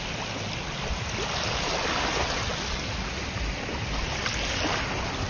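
Wind buffeting a phone microphone with a low, uneven rumble, over a steady wash of sea waves on a sandbar.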